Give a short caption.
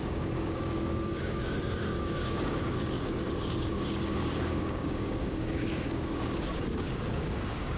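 Kart engine heard onboard, running steadily with its pitch slowly rising and easing off.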